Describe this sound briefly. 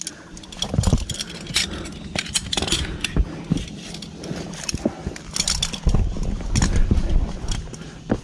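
Irregular clicks, scrapes and metallic clinks of a climber working up a steep sandstone face on a fixed rope: shoes scuffing the rock and clipped-in metal gear such as a carabiner clinking.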